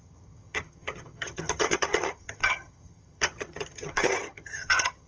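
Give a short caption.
Hard plastic letter blocks pushed through the roof slots of a toy barn shape sorter and dropping inside: a series of separate plastic clacks and rattles, several of them in quick clusters.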